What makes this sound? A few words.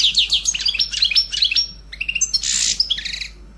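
songbird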